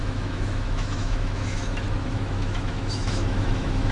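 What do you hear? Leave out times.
Tractor diesel engine running steadily under load while pulling a stubble cultivator, heard from inside the cab.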